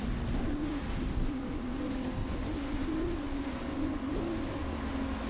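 Single Johnson 200 outboard motor running hard through rough standing waves, its engine note wavering up and down, over the rush of churning water.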